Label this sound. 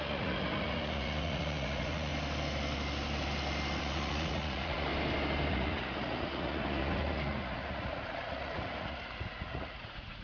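tractor engine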